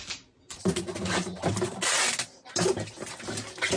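Packing tape pulled off the roll in several long rips and pressed onto a cardboard box.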